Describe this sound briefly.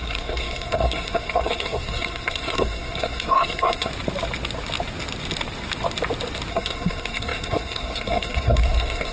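Underwater ambience through a submerged camera housing: scattered, irregular clicks and crackles over a faint steady hum.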